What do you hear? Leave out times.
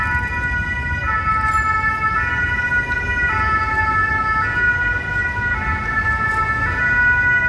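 French fire brigade two-tone sirens, the "pin-pon", stepping back and forth between a high and a low note over the rumble of engines and traffic.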